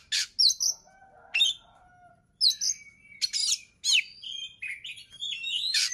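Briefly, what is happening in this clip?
Male Oriental magpie-robin (kacer) singing: varied phrases of whistles and fast rattling, chattering notes, broken by short pauses.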